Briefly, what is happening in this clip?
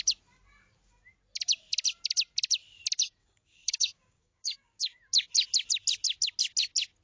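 Bar-winged prinia (ciblek) singing in full voice.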